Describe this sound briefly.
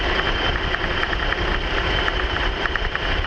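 Steady, unbroken running noise of a slow-moving vehicle: engine hum with rumble and road noise, held at an even level with no revving.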